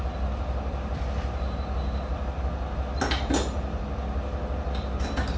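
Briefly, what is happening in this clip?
Pickup truck engine idling steadily.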